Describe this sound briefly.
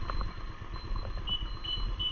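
Motorcycle riding on a wet road, heard from the bike: steady wind rumble and road noise over the running engine, with a few sharp knocks as the wheels hit bumps and potholes.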